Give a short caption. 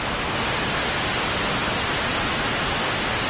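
Korean launch vehicle (KSLV-II) 7-tonne-class liquid-oxygen/kerosene rocket engine firing at steady thrust in a ground hot-fire test. A loud, unchanging rush of exhaust noise, strongest in the high pitches.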